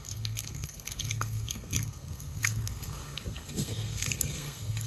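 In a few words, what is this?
puppy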